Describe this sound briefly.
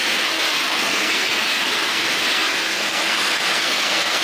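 Hornby and Bachmann model trains running on a layout: a steady whirr and rattle of motors and wheels on the track.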